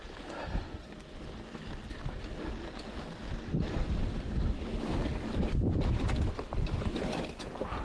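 Wind buffeting the microphone over the rumble of a Specialized Pitch mountain bike's tyres rolling on a rocky dirt trail, with louder knocks as the bike jolts over bumps about four seconds in and again around six seconds.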